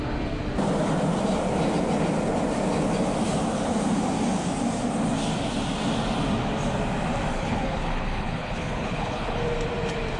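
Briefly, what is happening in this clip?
Inside an Athens metro carriage.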